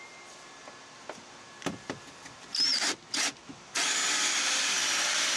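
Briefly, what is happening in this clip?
Cordless DeWalt drill driving a 2.5-inch hole saw through the side panel of a fiberglass boat, its whine sagging and recovering as the saw bites. It runs in stretches.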